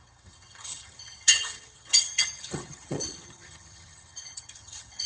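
Steel pitching horseshoes clinking against one another as players gather and carry them, a handful of sharp metallic clinks with a brief ring, the loudest about one and a half seconds in.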